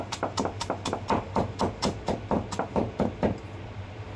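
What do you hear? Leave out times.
Cleaver chopping garlic on a wooden chopping board.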